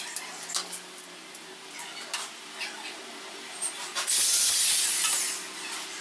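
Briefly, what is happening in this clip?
Small screws clicking and ticking as they are handled on a wooden board.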